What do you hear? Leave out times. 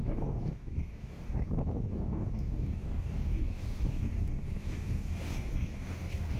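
Outboard motor running on an inflatable boat moving through floodwater, under a steady low rumble of wind buffeting the microphone, with water washing past the hull.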